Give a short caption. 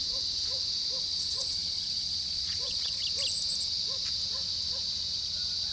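A steady high-pitched drone of insects.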